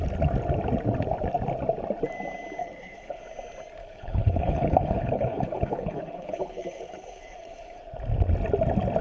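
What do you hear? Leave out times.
Scuba diver breathing through a regulator.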